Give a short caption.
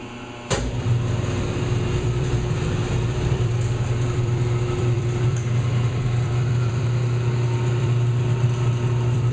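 Powermatic model 87 20-inch variable-drive vertical band saw running with no load: a steady motor and drive hum.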